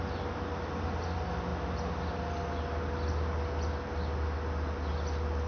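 Distant LIRR DM30AC diesel locomotive leading the Cannonball, running at restricted speed as it approaches: a steady low rumble that grows slightly louder, with a steady hum over it. Faint high bird chirps come through now and then.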